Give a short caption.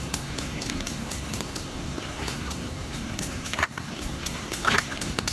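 Campfire of damp wood crackling, irregular sharp pops over a steady hiss.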